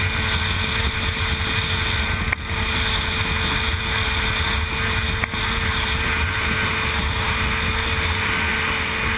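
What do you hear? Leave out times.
Stock outboard racing engine on a hydroplane running hard at speed.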